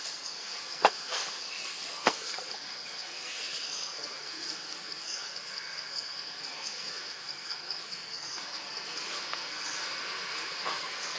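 Insects trilling steadily in a high, fast-pulsing tone, with a short higher chirp repeating about once a second. Two sharp snaps stand out about one and two and a half seconds in.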